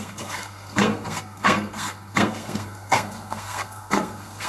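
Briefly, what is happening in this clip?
A spoon stirring and scraping dry flour around a frying pan as it is dry-roasted.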